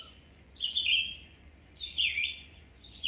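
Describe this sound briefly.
A songbird calling over and over.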